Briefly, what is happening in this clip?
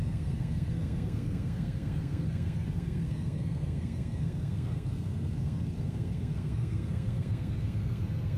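Airliner cabin noise in flight: the steady, deep rumble of the jet engines and rushing airflow heard from inside the passenger cabin during the approach.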